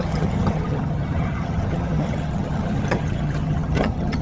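Boat engine running with a steady low hum, over wind and water noise, with a few sharp knocks.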